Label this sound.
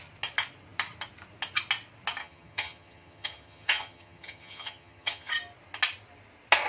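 spoon and plate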